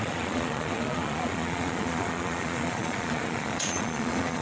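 Busy outdoor ambience: a steady murmur of distant voices over a low hum, with one sharp click near the end.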